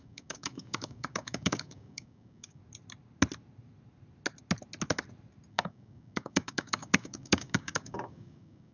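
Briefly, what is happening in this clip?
Computer keyboard keys clicking in quick runs of typing.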